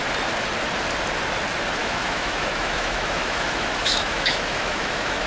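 Steady rain falling, an even hiss, with two brief high-pitched sounds about four seconds in.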